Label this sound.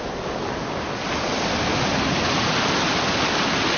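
sea waves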